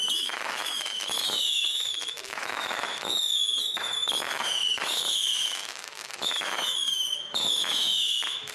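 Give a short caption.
Original 'Spanish Storm' 750-shot whistle cake firing very fast: shrill whistles one after another with barely a gap, each sliding down in pitch, over a rapid string of bangs from the shots.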